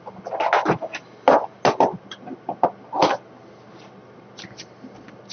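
Scattered short knocks, clicks and rustles of things being handled: about half a dozen brief sounds with quiet gaps between them, and a short hiss near the end.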